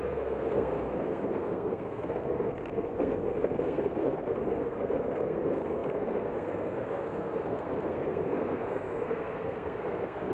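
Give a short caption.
Steady rushing wind and road noise on a moving bicycle's camera, with motor traffic in the lanes beside the bike path.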